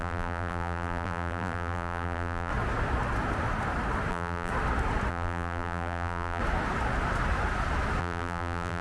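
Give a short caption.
Wind rumbling on the microphone as a steady low noise, with a few faint clicks.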